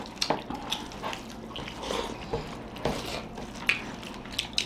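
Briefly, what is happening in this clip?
People eating rice and curry with their hands: irregular wet squishing and small clicking smacks from fingers mixing the food on the plates and from mouths eating.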